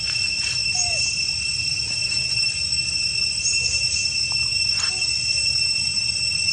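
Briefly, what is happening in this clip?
A steady, high-pitched insect drone, holding one pitch throughout, with a few faint clicks scattered through it.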